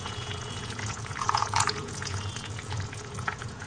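Diced potatoes bubbling in their cooking water in an aluminium kadai, with small pops and crackles as a wooden spatula moves through them.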